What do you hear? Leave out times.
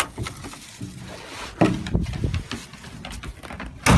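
Three sharp knocks on wooden boards over low rustling.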